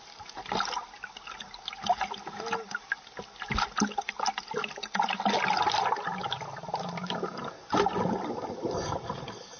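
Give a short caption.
Scuba diver breathing underwater through a regulator.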